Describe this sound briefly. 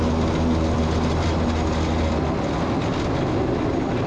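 Tractor engine under load driving a pull-type forage harvester, running steadily as it chops standing corn for silage, with a deep drone and a steady humming tone from the machine.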